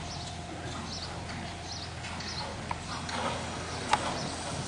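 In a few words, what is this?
horse hooves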